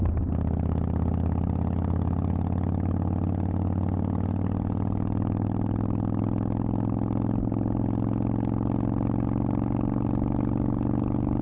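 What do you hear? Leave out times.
Harley-Davidson Forty-Eight's air-cooled V-twin running through Vance & Hines aftermarket exhaust pipes while riding. The engine note is loud and steady and rises slowly in revs.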